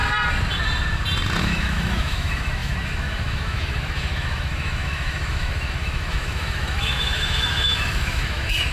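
Street traffic noise: a steady low engine rumble of motorcycles and cars, with crowd voices along the road and a few brief higher pitched sounds.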